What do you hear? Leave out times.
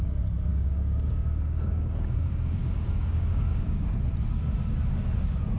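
TVS Jupiter scooter's small single-cylinder engine running as it rides along a hill road, under a steady, heavy low rumble of wind on the camera microphone.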